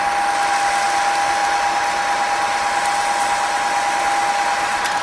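Spindle of a 2001 Southwestern Industries Trak K3 vertical milling machine running with a steady whine while the tool is brought down into the workpiece for a programmed bolt hole.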